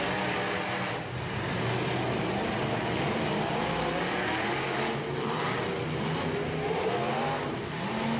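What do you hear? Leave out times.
Several 1980s-model demolition derby cars' engines revving up and down at once in the arena, over the steady din of a grandstand crowd.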